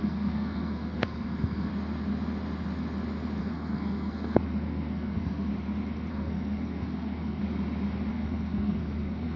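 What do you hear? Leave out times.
A steady low machine hum, with a handful of sharp clicks scattered through it.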